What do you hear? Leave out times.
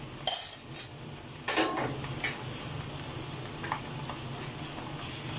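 Sliced onions sizzling steadily in hot oil in a wok as chopped ginger and garlic paste go in. Several sharp knocks of utensils against the pan come through the sizzle.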